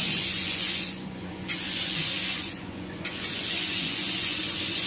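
Water from a Toshi Auto Tap T-418 sensor basin tap pouring into a ceramic wash basin. The flow cuts off twice for about half a second and starts again at once as the hand moves by the sensor, showing the tap's quick response.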